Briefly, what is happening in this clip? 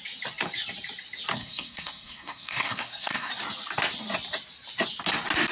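Vice grips (locking pliers) clamping onto and turning a rusted, stripped screw in a scooter's metal seat frame.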